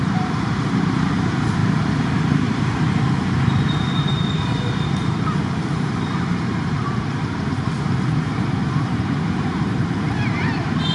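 Steady outdoor background din, like distant road traffic, with a few faint high chirps near the end.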